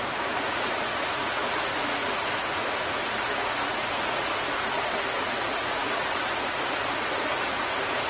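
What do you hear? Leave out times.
Steady outdoor rushing noise, like running water.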